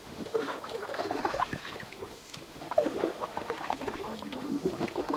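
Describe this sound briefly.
Canoe paddle working through calm water, with irregular splashing and dripping off the blade.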